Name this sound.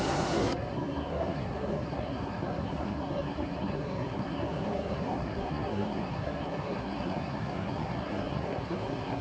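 diesel locomotive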